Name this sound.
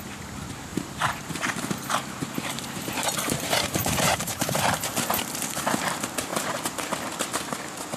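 horse hooves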